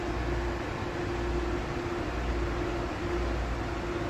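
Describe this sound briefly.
Steady in-cabin noise of an MTR Airport Express train: an even low rumble with a steady hum.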